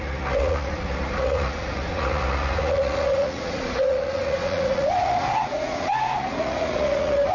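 Isuzu Giga 245 truck's diesel engine running, with a steady whine and low rumble. The whine briefly rises in pitch twice in the second half as the engine is revved.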